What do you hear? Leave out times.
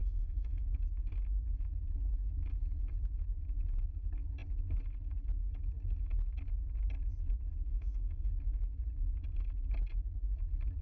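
Loud, steady low rumble of wind buffeting the microphone of a camera mounted on a moving bicycle, mixed with tyre and road noise.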